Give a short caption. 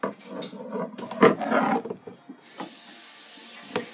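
Handling noise from a rubber practice tip being worked onto a wooden drumstick by hand.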